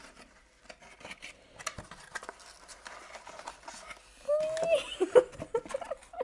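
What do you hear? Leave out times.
A cardboard mailer box being opened by hand, with flaps lifted and a wrapped item and its paper handled.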